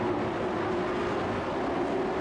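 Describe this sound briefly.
A pack of dirt-track race trucks running at speed together: a loud, steady drone of many engines that never lets up.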